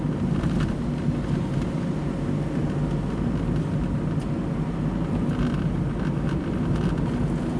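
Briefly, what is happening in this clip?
A car's engine and tyre noise while driving, a steady low drone with a few faint clicks.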